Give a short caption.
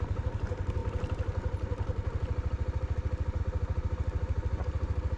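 Motorcycle engine idling steadily at an even speed.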